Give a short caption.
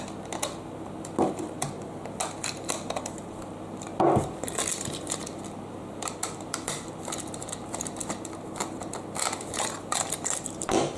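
Hard plastic toy train and playset pieces clicking and clacking as they are handled: many irregular small knocks, with a few louder clacks, over a faint steady low hum.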